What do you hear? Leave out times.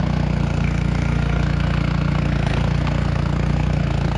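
Skid steer loader's engine running steadily, its pitch dipping briefly a few times as it takes load.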